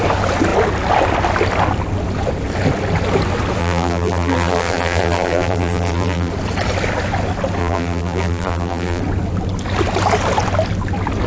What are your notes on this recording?
A late afternoon in Vatlestraumen on the outskirt of Bergen, Norway. There was next to no wind for the first time i ages, so I ran out to do some recording of a narrow fjord. Vatlestraumen is a busy route in and out of Bergen harbor, so you can hear both smaller crafts, and bigger ships in this relatively short recording. There is also a nearby airport, and a bridge. You can also hear some birds in the background, Recorder: Zoom H6, Mic: 2x Røde M5 MP in Wide Stereo close to the water, Normalized to -7.0 dB in post